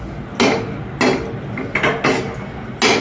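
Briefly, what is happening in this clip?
A perforated steel spoon knocks and scrapes against a steel kadhai while stirring grated dried coconut as it dry-roasts. About nine sharp metallic clinks come at an uneven pace.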